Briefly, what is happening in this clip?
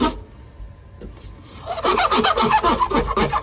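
A deer antler pen blank being sanded or scraped on a pen-turning lathe: a fast, scratchy rasping rub in four long passes with short pauses between them.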